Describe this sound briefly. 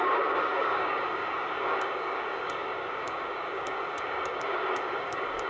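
Galaxy DX 33 HML CB radio receiving through its speaker: a steady hiss of band static while the rotary channel selector is turned.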